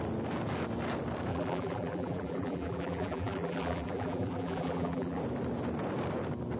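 Motorcycle riding at speed, its engine running at a steady note under heavy wind buffeting on the microphone.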